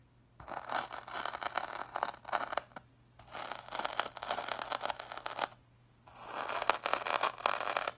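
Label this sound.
sand scraping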